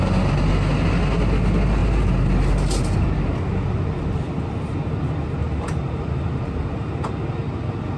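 Low engine rumble of a large road vehicle going by, loud for about three seconds and then fading into steady street background, with a few light knocks and clicks.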